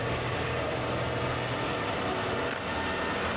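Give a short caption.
Heisei Chikuho Railway diesel railcar pulling away and passing close by.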